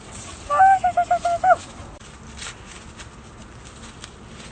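A high-pitched animal call about a second in: one held note, then a quick run of about five short notes on the same pitch.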